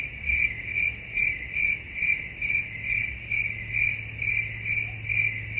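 Cricket chirping steadily, about two chirps a second, over a faint low hum: the classic 'crickets' sound of awkward silence.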